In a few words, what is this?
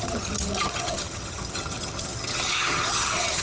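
frying egg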